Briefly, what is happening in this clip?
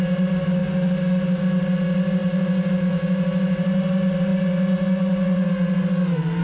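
FPV drone's brushless motors and propellers buzzing at a steady high pitch, with a few brief dips and wobbles in pitch as the throttle is eased and reapplied.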